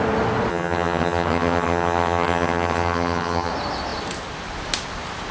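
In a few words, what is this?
ambient noise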